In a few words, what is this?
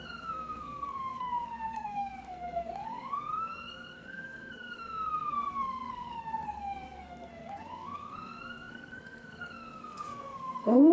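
dog howl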